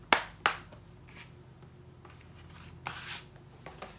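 A plastic Blu-ray/4K disc case being handled and snapped shut: two sharp clicks about a third of a second apart, a few light taps, then a brief rustling scrape about three seconds in.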